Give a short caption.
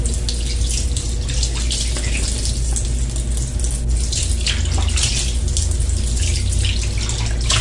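Face and neck being washed with soap and water at a sink: scattered splashes and drips of water over a steady low hum, with a few sharper knocks.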